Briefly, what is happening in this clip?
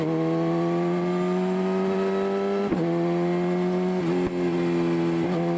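A motorcycle engine pulling through the gears.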